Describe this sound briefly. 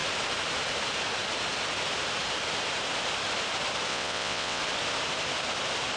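Steady rush of falling and running water from the Shiraito Falls, a broad curtain of many thin cascades, and the rocky stream below.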